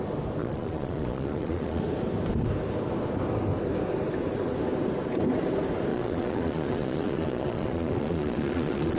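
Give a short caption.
Wind rumbling on the microphone over the steady rush of sea surf breaking on rocks, with a few short low thumps spread through.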